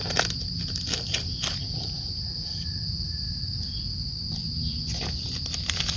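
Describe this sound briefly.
Insects trilling steadily at a high pitch, with faint scattered clicks and rustles from hands handling a small packet and stirring water in a plastic tub.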